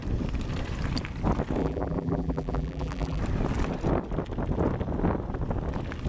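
Wind rushing over the camera microphone while a mountain bike rolls along a gravel trail, with a constant crunch and rattle from the tyres and bike.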